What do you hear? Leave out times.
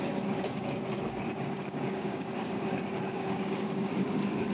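Car engine running at low speed, a steady hum heard from inside the cabin, with scattered light clicks over it.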